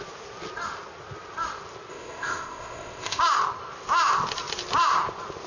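A crow cawing in a steady series: a few faint caws, then four loud, harsh caws a little under a second apart in the second half.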